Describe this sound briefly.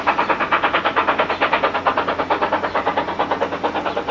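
Britannia class 4-6-2 steam locomotive and its train running past, a dense steady rush of exhaust and rolling noise that slowly fades.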